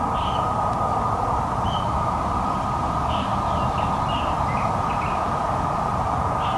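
Birds chirping, about nine short high calls scattered through, over a steady background drone.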